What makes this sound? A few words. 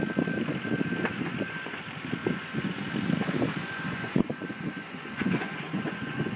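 tractor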